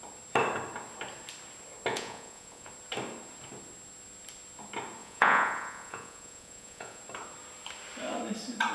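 Metal clinks, knocks and scrapes as a painted metal cover plate is handled and fitted against a lathe headstock: single sharp knocks about a second apart, the loudest about five and a half seconds in, then a busier patch of knocking and scraping near the end.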